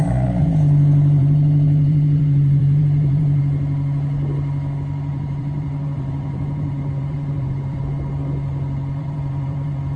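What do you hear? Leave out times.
Toyota Corolla's four-cylinder engine.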